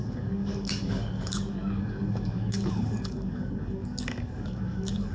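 Close-up eating sounds: chewing a mouthful of laccha paratha roll stuffed with chow mein, with a few sharp mouth clicks, then a bite into the flaky roll near the end. A steady low hum runs underneath.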